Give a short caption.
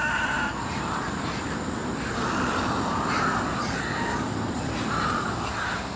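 Birds in a wading-bird rookery calling.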